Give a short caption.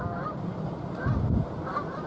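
A flock of geese honking, many short calls overlapping and repeating throughout.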